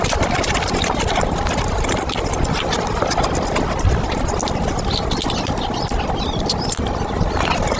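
Wet chewing and lip smacks, with rice and curry gravy squishing as it is mixed by hand: a quick, irregular run of small clicks and smacks.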